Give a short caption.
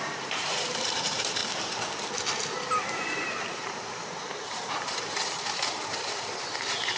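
Infant long-tailed macaques scampering and wrestling over dry leaf litter and gravel, making scattered rustles and clicks, with a few faint high chirps.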